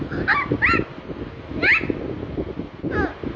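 Short, high-pitched animal calls, about four of them, each a brief sweeping squeak; the loudest, about one and a half seconds in, rises sharply in pitch.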